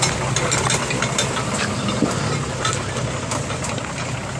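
Off-road jeep engine running at low revs as the vehicle crawls along a rough trail, with scattered clicks and knocks. The engine grows slightly fainter as it pulls away.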